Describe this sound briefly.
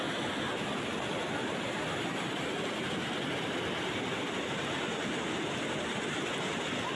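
Muddy flash-flood water rushing in a steady, dense torrent.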